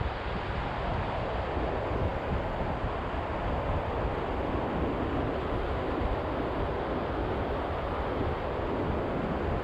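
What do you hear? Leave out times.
Steady rush of shallow river water pouring over a concrete weir, an even white-water roar with a rumble underneath.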